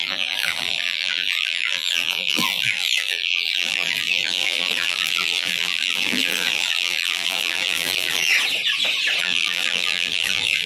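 A large flock of young chickens peeping together in a continuous chorus of short, high, falling cheeps, with one louder call about eight seconds in.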